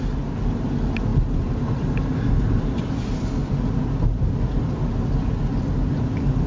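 Interior cabin noise of a 2014 GMC Terrain with a 2.4-litre four-cylinder engine, cruising at about 36 mph on a wet road: a steady low rumble of engine and tyre noise.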